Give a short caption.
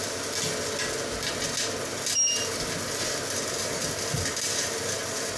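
Hot oil sizzling and crackling in pans on the stove, with a few sharper pops.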